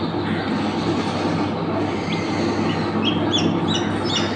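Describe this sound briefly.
Hatching chicken chicks peeping.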